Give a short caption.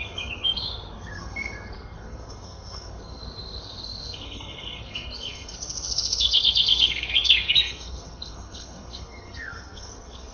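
Wild birds chirping and calling.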